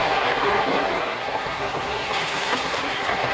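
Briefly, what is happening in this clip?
WDP-4B (EMD GT46PAC) diesel locomotive sounding its air horn in two long blasts.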